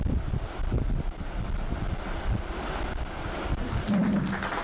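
Audience applauding a welcome, loud and continuous, with a heavy low rumble.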